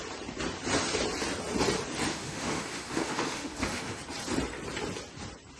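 Fabric rustling and scuffing as a jacket is stuffed into a nylon sports bag and the bag is handled, in irregular bursts.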